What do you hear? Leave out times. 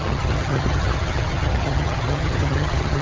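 Small mountain-stream waterfall pouring steadily into a rock pool, a constant rushing of water with a deep rumble underneath.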